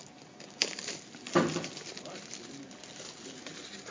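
Clear plastic bag crinkling as a boxed iPad is pulled out of it, with a few sharp crackles between about one and two seconds in, then softer rustling.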